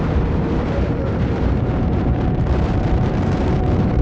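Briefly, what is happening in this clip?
Wind blowing across the microphone outdoors, a steady rumbling rush with no breaks.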